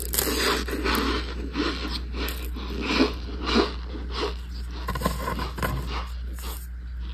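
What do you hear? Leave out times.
Baked cornstarch chunks being crushed and crumbled by hand on a hard surface.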